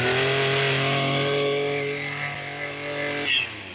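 Maruyama BIG M KC20NX brush cutter engine revved up and held at high speed with a line trimmer head fitted, which puts load on the engine. About three and a half seconds in the throttle is let off and the engine note drops.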